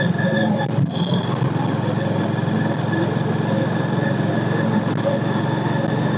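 Motorcycle engine running steadily while riding along a dirt road.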